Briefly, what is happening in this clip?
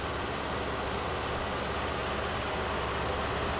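John Deere 6403 tractor's diesel engine running steadily under load as it pulls a row cultivator through a bean field.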